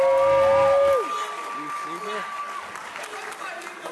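Audience cheering: a loud, long held "woo!" that stops about a second in, overlapped by a second, higher-pitched held whoop lasting nearly three seconds, over applause.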